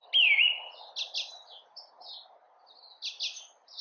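Songbirds chirping: a short whistled note that dips and rises at the start, then quick bursts of high chirps about a second in and again after three seconds.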